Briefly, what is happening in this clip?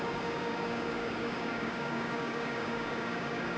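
Class 390 Pendolino electric train moving slowly into the platform: a steady hum with several constant whining tones over an even hiss.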